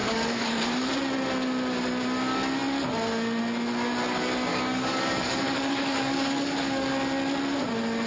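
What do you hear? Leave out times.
Ford Fiesta S2000 rally car's naturally aspirated 2.0-litre four-cylinder engine heard from inside the cabin, held high in the revs at full stage pace on gravel.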